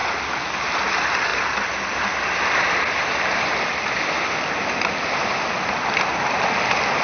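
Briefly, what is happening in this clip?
Steady rushing of wind over a lake, with small wind-driven waves lapping against a rocky shore.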